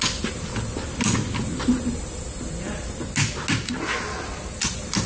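Click-type torque wrench clicking as it releases on head-stud nuts set to 65 foot-pounds, each click the sign that a nut has reached that torque. About six sharp clicks, several in close pairs, the loudest pair about three seconds in.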